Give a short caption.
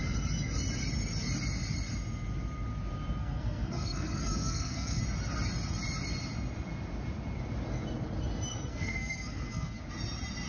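Freight train of hopper wagons rolling past on steel rails.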